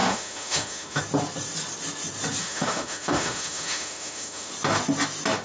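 A small metal pot scrubbed by hand with a wire scourer: a run of rasping scrubbing strokes, with a few sharper, louder scrapes or knocks near the end.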